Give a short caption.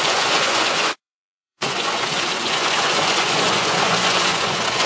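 Rain falling on a car's windshield and roof, heard from inside the car as a steady hiss.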